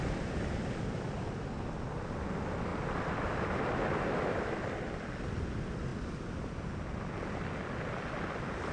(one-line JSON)
{"title": "Patmos, Kipon, Griechenland - Brechende Wellen", "date": "2003-06-14 14:13:00", "description": "Kiesstrand\nJuli 2003", "latitude": "37.31", "longitude": "26.53", "altitude": "4", "timezone": "Europe/Athens"}